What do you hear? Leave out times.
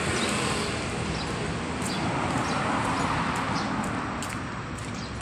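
Road traffic noise.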